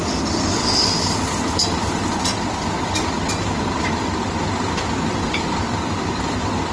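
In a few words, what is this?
room noise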